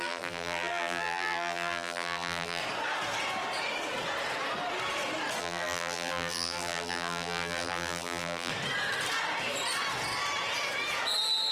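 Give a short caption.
Basketball game on a hardwood gym floor: a basketball dribbling, short high sneaker squeaks and steady crowd chatter in a large echoing gym.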